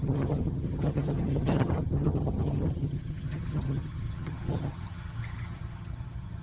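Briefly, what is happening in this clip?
Wind buffeting the microphone.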